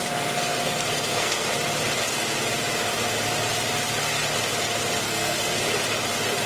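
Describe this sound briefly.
Mobile wood chipper running under load as wood is fed in, engine and chipping drum making a loud steady drone with chips blowing out the spout.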